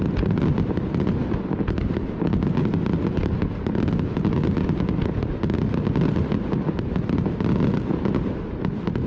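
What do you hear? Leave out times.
Fireworks display.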